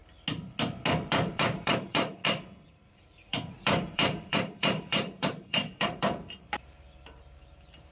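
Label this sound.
hammer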